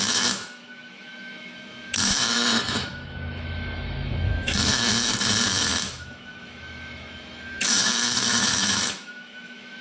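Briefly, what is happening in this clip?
Lincoln Easy-MIG 140 MIG welder laying short stitch welds.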